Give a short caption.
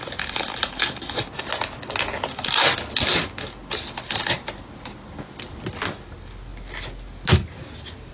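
Foil Pokémon booster pack crinkling and tearing as it is opened and the cards handled.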